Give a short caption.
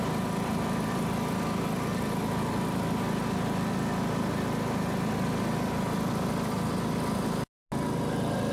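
Troy-Bilt Pony riding mower's engine running steadily while the mower is driven.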